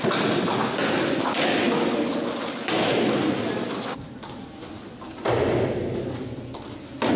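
Four sudden heavy thuds a few seconds apart during taekwondo practice, each trailing off in a long echo as in a large hall.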